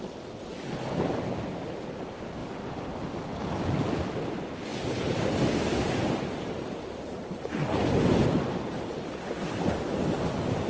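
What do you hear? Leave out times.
Sea waves washing in, with wind.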